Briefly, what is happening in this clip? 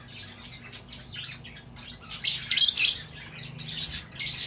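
Rosy-faced lovebirds calling.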